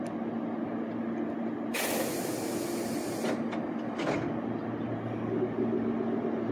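Meitetsu electric train standing at the platform, its equipment humming steadily. About one and a half seconds in, a loud hiss of compressed air lasts about a second and a half, followed by a few clunks.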